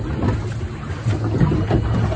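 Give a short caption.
A steady low rumble with faint rustling and small knocks as a hand line is wrapped around a folded bait net.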